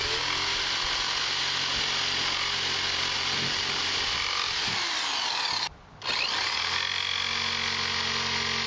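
Jigsaw cutting a notch into the corner of a wooden furring strip, the motor running steadily as the blade saws through the wood. It stops briefly about five and a half seconds in, then starts up again.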